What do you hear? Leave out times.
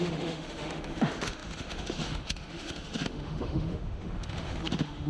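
Wind buffeting the microphone in a steady low rumble, with sharp clicks and knocks several times over.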